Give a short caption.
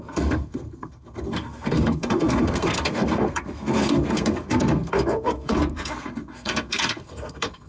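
Clattering, rubbing and clicking as a wiring harness and its plastic clips are worked loose and pulled through the inner panel of a car's trunk lid.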